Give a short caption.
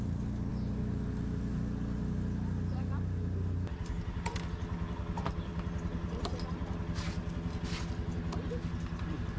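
Motorcycle engine idling at a fuel station: a steady low drone that holds its pitch.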